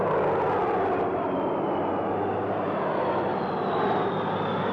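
Boeing B-17 bomber's four radial piston engines running at takeoff power as the plane lifts off and passes, a loud steady drone with a faint high tone that slowly falls in pitch.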